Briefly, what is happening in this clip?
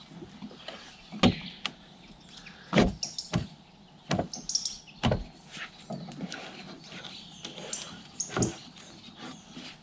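T-handle hand auger boring into a log.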